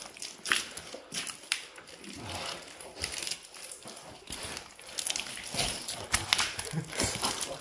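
Footsteps scuffing and crunching over loose dirt and rubble, with clothing and gear rustling close to the microphone: an irregular run of small clicks and crackles.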